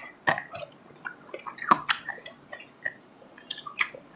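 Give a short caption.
Close-miked chewing of a mouthful of rice eaten by hand: a steady run of many short, quick mouth clicks.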